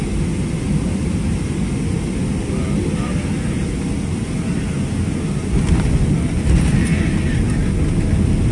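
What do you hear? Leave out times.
Cabin noise of a Boeing 777-300ER on its final approach: a steady deep rush.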